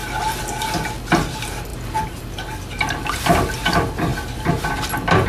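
Silicone spatula stirring a thin strawberry syrup in a small metal saucepan: wet sloshing with scattered light taps and scrapes against the pan, several of them in the second half.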